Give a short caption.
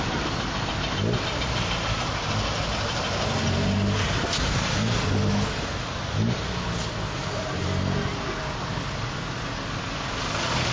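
A tuk-tuk's small engine running in the open cab, its note rising and falling as it speeds up and slows in traffic, over steady road and traffic noise. There are a few sharp knocks from the ride.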